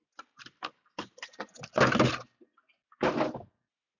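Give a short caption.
Cardboard 2016 Donruss Optic Football hobby box being handled: foil card packs scraping and rustling as they come out of the box.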